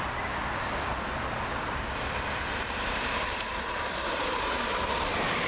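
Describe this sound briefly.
Amtrak passenger train of stainless-steel Amfleet coaches passing close by at speed.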